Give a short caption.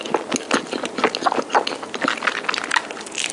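Close-miked chewing of soft, chewy cream-filled rice cake (tteok): many small clicking mouth sounds, coming in bouts with a few short pauses.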